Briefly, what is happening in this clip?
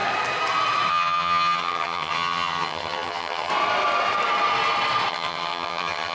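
Basketball bouncing on a hardwood gym floor.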